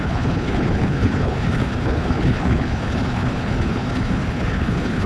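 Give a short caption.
Steady road and engine noise of a car on the move.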